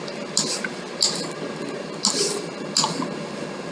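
Four separate computer mouse clicks, sharp and short, about half a second to a second apart, over a faint steady room hum.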